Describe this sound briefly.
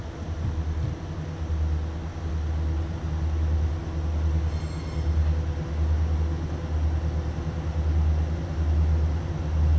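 Diesel freight locomotive rumbling as it approaches, a deep pulsing rumble with a faint hum above it that grows slowly louder.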